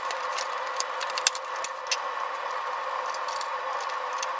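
Light plastic clicks and taps as a Kawasaki sport bike's lower fairing panel is pressed back into place. The sharpest click comes about one and a half seconds in, over a steady hiss.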